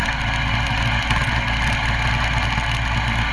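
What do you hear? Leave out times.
Coleman CT200U mini bike's 196cc single-cylinder four-stroke engine running steadily and loud.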